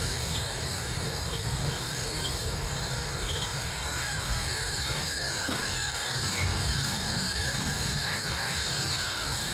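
Steady hiss of steam escaping from a homemade wood-fired rocket-stove steam boiler running hot and making a constant flow of steam.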